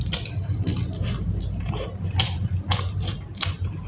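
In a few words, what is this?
eating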